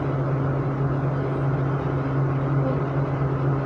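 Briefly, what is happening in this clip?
Window air conditioner running with a steady low hum.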